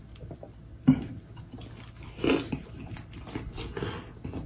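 A person biting into and chewing a consommé-dipped slice of birria pizza close to the microphone. There is a sharp bite about a second in, then another crunchy bite and chew about two and a half seconds in, with quieter chewing between.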